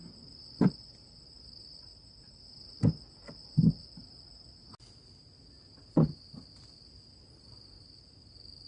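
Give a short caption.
Steady high-pitched insect drone, with a dozen or so irregular knocks and thuds as cassava roots are dropped into a plastic bucket and onto a pile.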